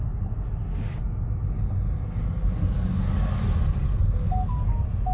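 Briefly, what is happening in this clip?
Car interior road noise while driving slowly: a steady low rumble of engine and tyres heard from inside the cabin.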